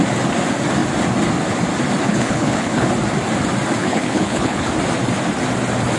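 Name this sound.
running water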